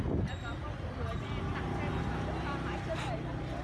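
Background voices of people talking over the steady low rumble of a nearby motor vehicle, with a short loud sound about a third of a second in.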